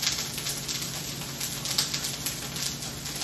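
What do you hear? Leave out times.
Lion's mane crab cakes frying in oil in a pan, the oil crackling and popping in scattered, irregular ticks over a low steady hum.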